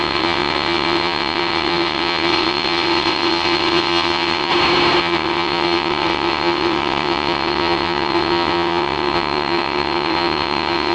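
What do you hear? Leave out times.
An Airbus A330-300's twin General Electric CF6 turbofans running at taxi idle: a steady jet whine with a constant low hum and a thin high whistle.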